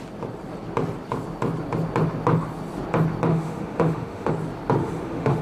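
A pen tapping and scraping on an interactive display board while writing, a sharp tap with each stroke, about two to three a second.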